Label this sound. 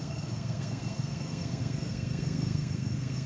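ambient noise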